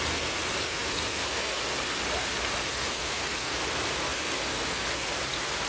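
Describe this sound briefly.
Fountain jet spraying up and splashing down into its basin: a steady hiss of falling water.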